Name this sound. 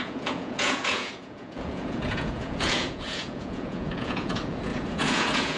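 power drill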